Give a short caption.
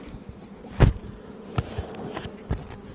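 Honeybees buzzing steadily around open beehives, with a few sharp knocks.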